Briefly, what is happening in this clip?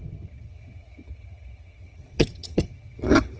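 Towels and bedding rustling, with scattered sharp clicks and knocks, as a hand settles a kitten into its bed.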